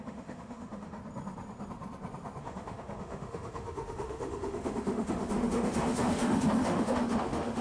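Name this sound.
steam train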